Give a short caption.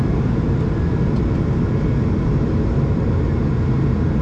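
Steady in-flight cabin noise of an Airbus A220 heard from a window seat over the wing: the deep, even roar of its Pratt & Whitney geared turbofans and rushing air, with faint steady tones running above it.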